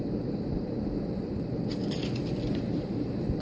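Low, steady room hiss with a few faint, brief crinkles about halfway through and again near the end, from thin nail-art packets and papers being handled.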